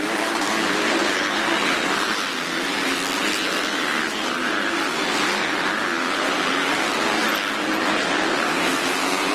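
Several MX2 motocross bikes racing close together, their engines revving hard. Several engine pitches rise and fall over one another as the riders work the throttle.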